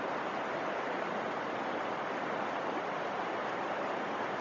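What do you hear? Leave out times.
Steady, even rushing of river water, loud and unbroken.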